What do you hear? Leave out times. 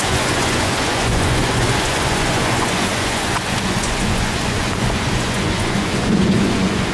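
Steady heavy rain hissing, with low rumbles of thunder swelling a few times.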